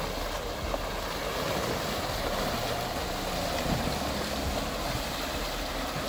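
A Volkswagen Touareg's 3.0 V6 diesel engine running at low speed as the SUV crawls through a deep muddy water crossing, its tyres churning and splashing through mud and water.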